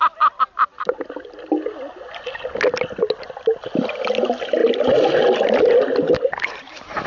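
A boy laughing loudly in quick bursts at the water's surface, then the muffled rush and bubbling of water heard through a camera's waterproof case as it goes under, with splashes and knocks from swimmers.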